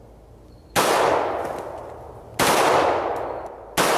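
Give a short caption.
Glock 21 Gen 4 pistol firing .45 ACP rounds.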